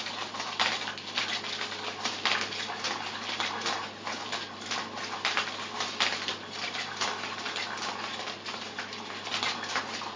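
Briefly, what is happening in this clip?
Battery-powered Cat's Meow cat toy running: a steady motor hum under a continuous clatter of small clicks and rustles as the wand spins the mouse tail around under the nylon cover.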